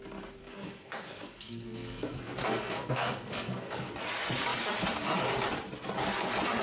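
Cardboard box flaps and styrofoam packing scraping and rustling while a stand mixer is handled in its box. The handling is light at first and grows louder and busier from about two seconds in.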